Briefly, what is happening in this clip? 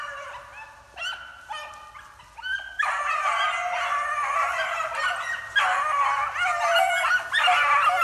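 A pack of beagles baying on a rabbit's track, many voices overlapping.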